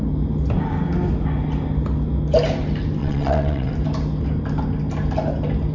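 Milk poured from a carton into a stainless steel pot of corn liquid, faint splashing, with a few light knocks, over a steady low hum.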